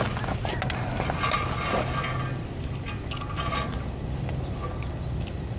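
Scissors snipping through a dead sidewinder's belly skin: a few sharp clicks in the first second and a half, then a few faint ticks.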